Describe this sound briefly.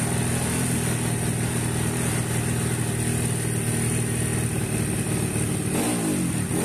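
Motocross bike engine revved while the bike sits on its stand: quick repeated throttle blips.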